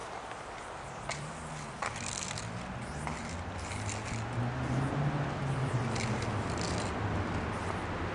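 Aerosol spray paint can hissing in short bursts as a tag is sprayed onto a wall, with a few sharp clicks, over a steady low rumble of traffic.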